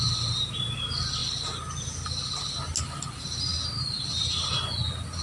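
Small birds calling in the background: short falling whistled chirps, repeated several times over a low steady hum, with one sharp click about two and a half seconds in.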